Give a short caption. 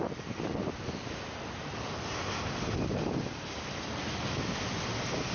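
Freight train of double-stack container well cars and tank cars rolling past, its wheels running on the rails, with heavy wind buffeting the microphone in gusts.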